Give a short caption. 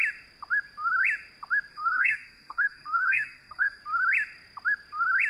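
Eastern whip-poor-will singing: its whistled "whip-poor-will" phrase repeated over and over in a steady, unbroken rhythm.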